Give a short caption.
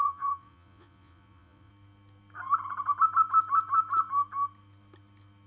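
Zebra dove (perkutut) calling.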